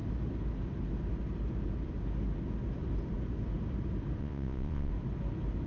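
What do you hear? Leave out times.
Steady engine and airflow noise inside the cabin of an Airbus A320neo on its descent toward landing, a deep constant rumble with a faint steady high hum over it.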